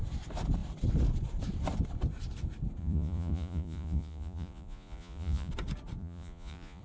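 Hand screwdriver backing out the security Torx screws of a mass airflow sensor: a run of small, irregular clicks and scrapes of the bit and screws over a low rumble.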